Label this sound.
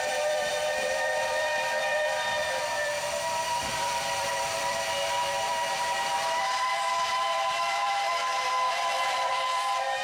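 steam whistle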